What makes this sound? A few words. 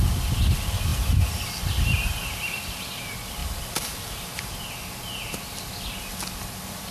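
wind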